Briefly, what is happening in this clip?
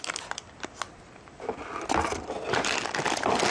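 Clear plastic packaging and a cardboard toy box being handled.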